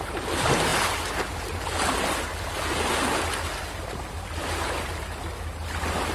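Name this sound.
sea waves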